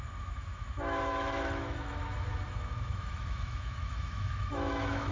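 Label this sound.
train horn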